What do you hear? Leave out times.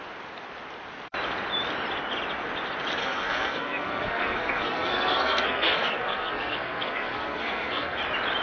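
Steady rush of a storm's wind and hail, with small birds chirping through it.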